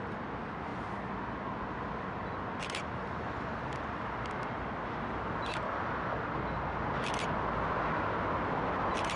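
Camera shutter clicking four times, a second or two apart, over the steady rumble of a distant train that grows gradually louder.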